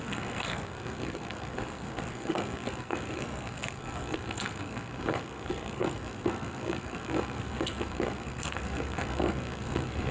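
Close-up mouth sounds of a person eating rice, stir-fried water spinach and omelette by hand: chewing and lip-smacking, heard as irregular short smacks and clicks.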